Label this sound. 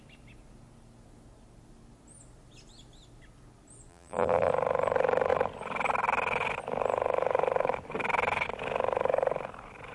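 big cat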